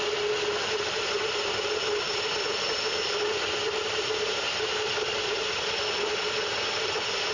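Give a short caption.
Home-built propane gas turbine jet engine, made from a Buick Grand National turbocharger, running with a loud rushing roar and a high turbine whine.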